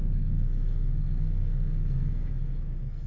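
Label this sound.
rumble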